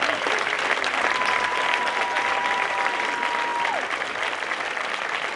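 Spectator crowd applauding steadily. About a second in, one long steady high note is held above the clapping for nearly three seconds, then drops off.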